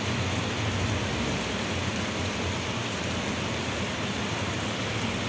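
Heavy rain pouring onto a flat rooftop and splashing into standing water, a steady dense hiss that cuts off abruptly near the end.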